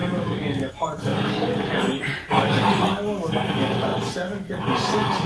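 Small dogs growling as they play tug of war over a toy, heard under continuous talk.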